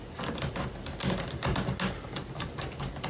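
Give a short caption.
A run of a dozen or so small, irregular clicks and taps from a precision screwdriver and small metal parts as the HP EliteBook x360 laptop is taken apart at its hinge.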